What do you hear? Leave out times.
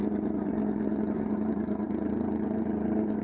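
Porsche 911 race car's flat-six engine running at a steady low speed, without revving.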